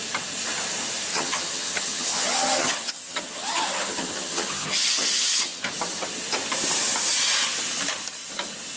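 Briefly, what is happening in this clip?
Automatic bag-making machine running.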